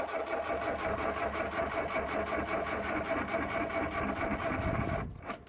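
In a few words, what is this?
starter motor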